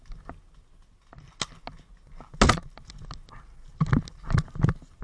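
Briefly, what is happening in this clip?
A paintball player's footsteps with scraping rustles of gear or brush, picked up by a body-worn camera.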